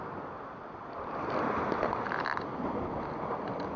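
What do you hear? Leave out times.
Sea waves washing against rocks, swelling and easing in turn.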